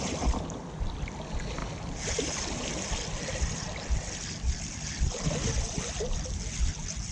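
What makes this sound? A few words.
wind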